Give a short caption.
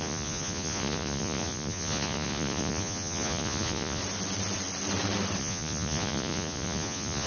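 Ultrasonic cleaning tank running: a steady hum of several tones with an even hiss over it and a faint high whine.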